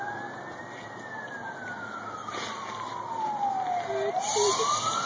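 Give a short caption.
Emergency vehicle siren sounding a slow wail.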